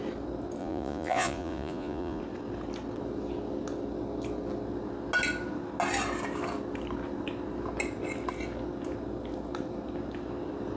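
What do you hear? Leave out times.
Cutlery clinking and scraping against a dish as someone eats.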